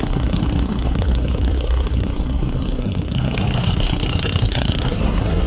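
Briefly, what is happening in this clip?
Small vintage-style open-wheel race car's engine running hard, heard from the cockpit with wind rushing over the microphone.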